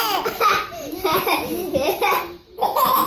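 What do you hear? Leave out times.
Young children laughing in bursts.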